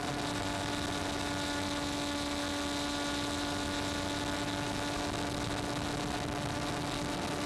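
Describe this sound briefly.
Electric motor and propeller of a model plane running under power.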